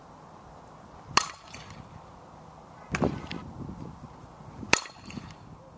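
Two sharp cracks of a softball bat striking the ball during batting practice, about three and a half seconds apart, with a duller thud between them.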